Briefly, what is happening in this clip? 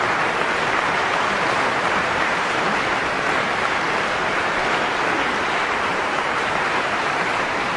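The ensemble's last held note dies away.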